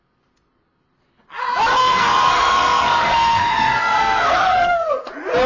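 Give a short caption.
A small group of people cheering and yelling loudly.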